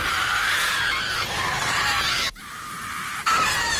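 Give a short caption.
Loud, harsh, distorted shrieking in horror-film style, like a demonic scream.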